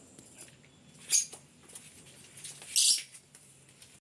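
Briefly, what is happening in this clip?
Lovebirds calling.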